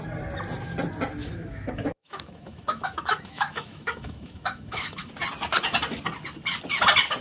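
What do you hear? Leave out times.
Chickens clucking in many short, irregular calls.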